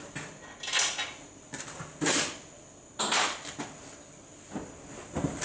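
A series of brief rustling and scraping handling sounds, five or six of them a second or so apart, as hands pick up and work a shop rag.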